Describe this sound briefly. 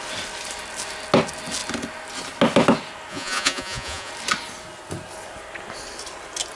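A metal screwdriver knocking and scraping against the cutters of a paper shredder as sticky goo is pried out of them.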